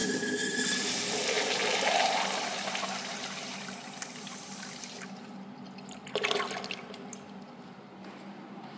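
A Kohler Dexter urinal flushing: a sudden loud rush of water that holds for a couple of seconds, then tapers off. About six seconds in there is a second, short burst of rushing.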